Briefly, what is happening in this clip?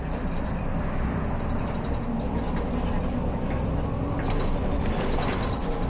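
Mercedes-Benz Citaro O530 city bus heard from inside while driving: steady engine and road noise with a low hum.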